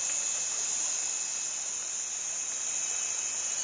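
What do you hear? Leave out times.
Steady, high-pitched drone of a tropical forest insect chorus, even throughout.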